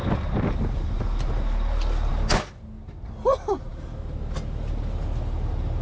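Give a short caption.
Diesel wheel loader running with wind noise outside.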